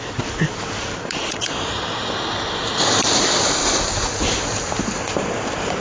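Lit firework fuse hissing and spitting sparks. The hiss starts abruptly about two and a half seconds in and then tapers off. Just before it come three sharp cracks in quick succession.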